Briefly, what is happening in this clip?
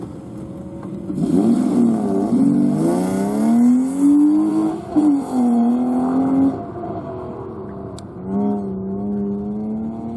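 BMW E36 rally car's engine revving hard under acceleration, its pitch climbing and dropping several times.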